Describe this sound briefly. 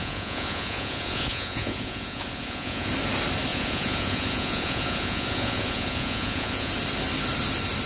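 Automatic dropper-bottle filling and capping machine running.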